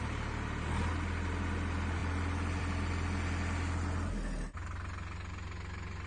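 Three-cylinder diesel engine of a Sonalika 50 RX Sikander tractor running steadily while the tractor drives along. The engine note changes abruptly about two-thirds through and runs on slightly lower.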